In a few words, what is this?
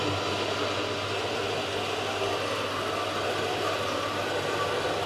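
machine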